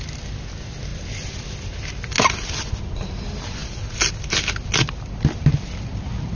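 Knife blade chopping at a bamboo shoot: about six sharp cuts, one a little over one and a half seconds in and the rest in a quick cluster between about three and a half and five and a half seconds in.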